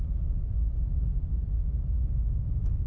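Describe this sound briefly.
Lada Niva Travel driving on a snow-covered road, heard from inside the cabin: a steady low rumble of engine and tyres on snow.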